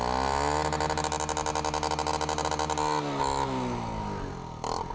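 A 50cc scooter engine is revved up and held at high revs for about three seconds, then drops back toward idle.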